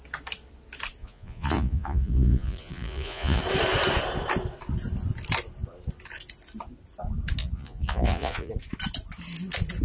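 Clicks, clinks and rattles of metal parts and a wiring harness being handled on a partly reassembled Honda Beat FI scooter engine, with dull bumps and a rustling scrape about three and a half seconds in.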